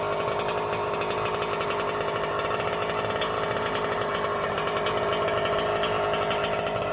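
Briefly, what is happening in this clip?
Small two-stroke engine of a China-made Goped-style stand-up scooter running through an aftermarket non-DD expansion-chamber pipe. It runs steadily.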